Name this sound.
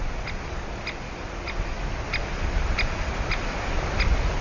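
woodpecker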